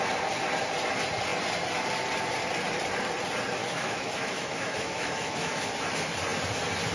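O scale model freight train, led by a diesel locomotive, running past on three-rail track: a steady rumble and rattle of wheels and running gear.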